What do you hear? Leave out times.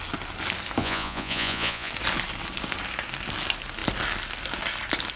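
Beef and tomato sauce with shell pasta sizzling in a frying pan, with a spoon stirring through it and small clicks and scrapes.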